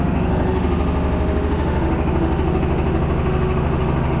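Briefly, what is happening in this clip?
LG F4V310SNEH direct-drive washing machine spinning its drum.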